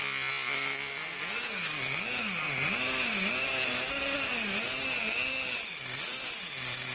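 Small nitro engine of a Traxxas T-Maxx RC truck running, its pitch rising and falling over and over as it is throttled up and down, with a steadier drone at the start and near the end. A steady high whine sounds alongside throughout.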